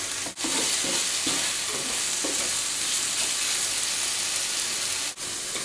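Steady sizzle of sliced porcini mushrooms frying in olive oil in a frying pan, with a wooden spatula stirring through the pans. The sound briefly cuts out twice.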